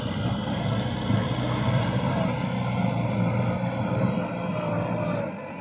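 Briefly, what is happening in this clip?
Farm tractor's diesel engine running steadily under load while it pulls a rear rotary tiller through dry, cloddy soil.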